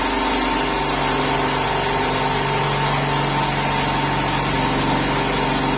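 Buffalo V5S automatic cigarette filling machine running: a steady mechanical hum with a few constant tones and a hiss over it.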